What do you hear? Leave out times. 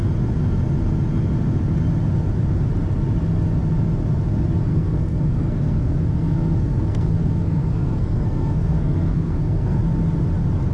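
Boeing 777-200ER engines heard from inside the cabin: a steady low rumble.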